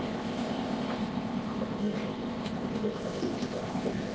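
Steady mechanical hum inside the car of a new SMW machine-room-less traction elevator, with a low held tone. A few short clicks about three seconds in as a car button is pressed.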